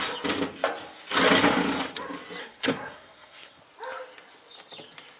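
A large rabbit shifting and scrabbling on the wooden floor of a metal hutch: a few bursts of scraping and rustling, with a single sharp knock about two and a half seconds in.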